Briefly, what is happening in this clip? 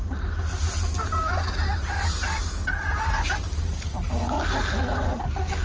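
Several hens clucking and chattering at close range, short calls overlapping one another, over a steady low hum.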